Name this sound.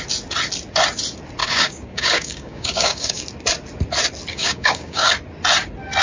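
dry sticks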